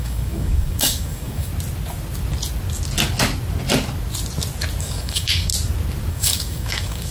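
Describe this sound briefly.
Plastic zip bag crackling and clicking as it is handled, cut open and squeezed to push slime out.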